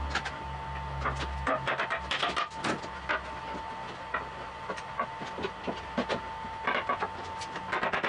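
Light knocks and clacks of beech bed parts, rails and a post, being handled and fitted together in a dry fit. Near the end comes a quick, even run of about ten taps a second.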